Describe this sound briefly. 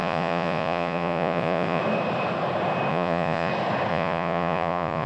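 Airbus A320-family airliner's jet engines spooling up on the takeoff roll.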